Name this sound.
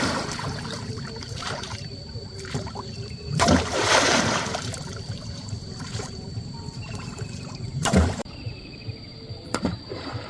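water splash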